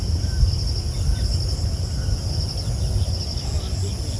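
Insects chirping in a steady, high-pitched pulsing trill, with a low rumble underneath.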